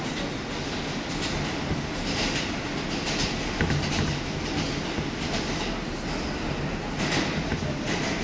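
R160 subway car running at speed through a tunnel, heard from inside the car: a steady rumble with irregular sharp clacks of the wheels over rail joints.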